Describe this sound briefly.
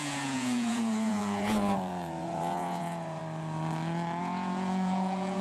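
Hillclimb race cars accelerating hard, engines climbing in pitch and dropping back at each gearshift. Three separate runs follow one another, each breaking off abruptly.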